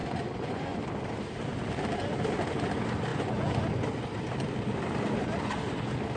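Great Coasters International wooden racing coaster train running at speed over its wooden track: a steady, loud rumbling ride noise.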